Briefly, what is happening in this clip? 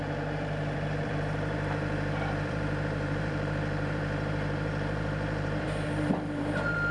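Bobcat S300 skid steer's Kubota four-cylinder diesel engine running at a steady speed.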